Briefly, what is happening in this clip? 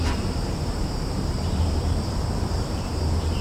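Steady, high-pitched insect drone, likely cicadas or crickets, with a few faint short chirps scattered through it and a low rumble underneath.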